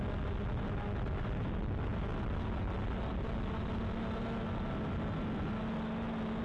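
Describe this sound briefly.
Electric motors and propellers of a 3DR multirotor drone heard through its onboard camera microphone: a loud, steady buzzing hum over wind noise.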